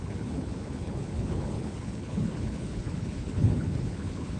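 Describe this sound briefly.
Thunder rolling.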